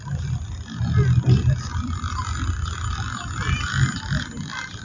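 Footsteps walking on a paved path, heard as irregular low thuds, with short chirping calls over them in the second half.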